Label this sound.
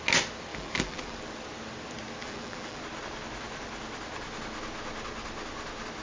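wax pastel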